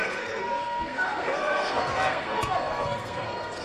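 Basketball being dribbled on a hardwood court, with the voices and shouts of players and crowd in the arena.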